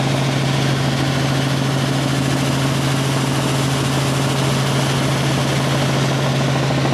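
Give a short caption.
Helicopter in flight heard from inside the cabin.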